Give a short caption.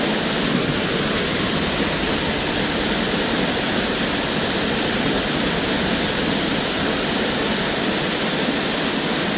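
Mountain stream rushing over rocks and small cascades: a steady roar of water.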